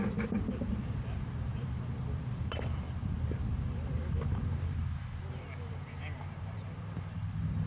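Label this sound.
baseball impact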